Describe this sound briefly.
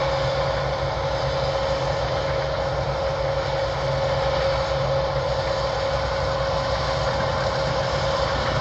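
Combine harvester running steadily as it harvests barley: an even engine drone with a constant whine held over it.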